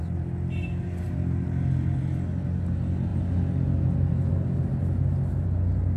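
A motor engine running steadily with a low rumble, a little louder from about two seconds in.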